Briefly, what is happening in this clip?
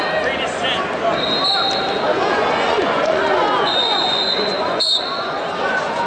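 Arena crowd: many voices shouting and talking at once, with a few short high-pitched whistle-like tones and a couple of sharp slaps.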